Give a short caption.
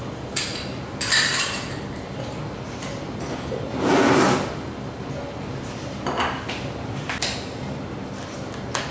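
Kitchen handling noises: a series of short knocks, thuds and clatters, about eight in all.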